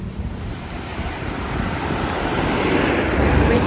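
Road traffic on the coast road, growing louder as a car comes closer, with a low rumble near the end and wind buffeting the microphone.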